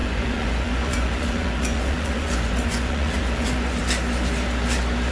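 Pan of bopis (diced pork offal and vegetables in a little liquid) simmering on a gas stove, giving off scattered faint pops and crackles, over a steady low hum.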